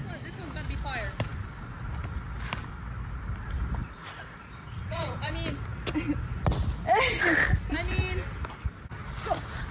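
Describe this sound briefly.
Voices calling out in short bursts across an open field.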